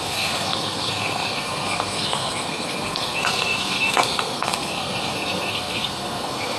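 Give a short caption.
Birds chirping faintly in the background, short high notes repeated over and over.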